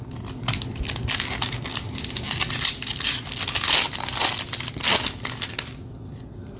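A Topps baseball card pack's wrapper being torn open and crinkled in the hands. A dense run of sharp crinkling starts about half a second in and stops about five and a half seconds in.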